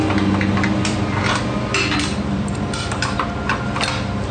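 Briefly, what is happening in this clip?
Steel wrenches clinking and clicking against steel bolts and brackets as bolts are fitted and tightened by hand: a string of irregular, sharp metallic clinks.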